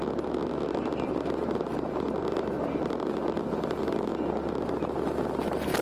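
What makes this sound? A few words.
car interior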